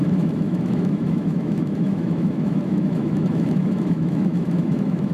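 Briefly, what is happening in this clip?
Jet airliner engines heard from inside the cabin over the wing.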